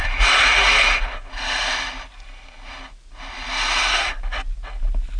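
Heavy breathing close to the microphone, three long breaths in and out, with a few footsteps crunching on gravel near the end.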